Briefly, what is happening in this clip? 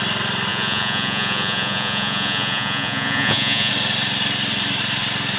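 Small petrol engine of a homemade walk-behind grass cutter running steadily as the machine is pushed through tall grass.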